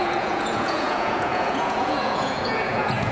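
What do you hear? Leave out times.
Live sound of an indoor basketball game: many indistinct voices of spectators and players talking and calling out, with a basketball being dribbled, all echoing in a large gym.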